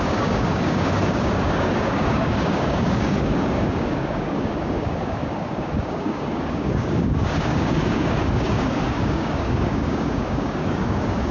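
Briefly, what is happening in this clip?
Sea surf breaking and washing up a sandy beach, a steady rushing sound, with wind buffeting the microphone.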